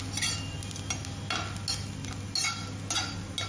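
Metal slotted spatula stirring and scraping fried onions and spice powder around a stainless steel pan, in irregular strokes roughly every half second, over a light sizzle of frying.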